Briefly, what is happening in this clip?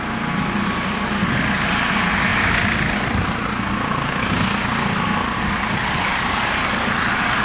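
Eurocopter EC155 helicopter running on the ground, its twin turbines and rotors turning steadily as it turns on the spot. A hissing whine swells and fades a few times over the steady low drone.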